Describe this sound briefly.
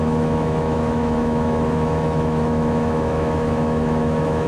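Airbus A320's IAE V2500 turbofan engines heard from inside the cabin in flight: a steady drone with several constant tones over a steady rush of air.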